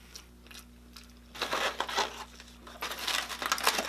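A foam takeout clamshell box being picked up and opened close to the microphone, creaking and crackling in two bursts, the first about one and a half seconds in and a longer one about three seconds in.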